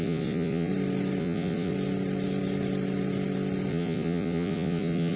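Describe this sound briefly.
Paint spray gun hissing in repeated short bursts while brake calipers are spray-painted, over a steady low machine hum.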